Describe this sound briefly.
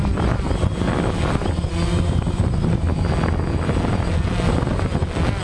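DJI Phantom quadcopter's four motors and propellers whining loudly and steadily, heard up close from the camera on the drone.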